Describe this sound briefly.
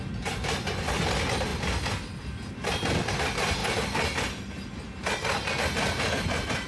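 Freight train of covered hoppers and tank cars rolling past, wheels clattering and clanking over the rails.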